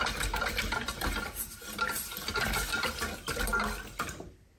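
Metal spoon stirring a milk mixture in a stainless steel pot, clinking and scraping against the pot's sides and base in quick irregular ticks, with a light slosh of liquid. It stops abruptly near the end.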